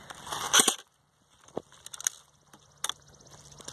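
Handling noise from a phone camera being passed between hands: rubbing and knocks, the loudest a scrape just before a second in, then a brief near-silent gap and a few sharp clicks.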